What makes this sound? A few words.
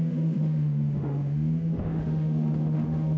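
jet ski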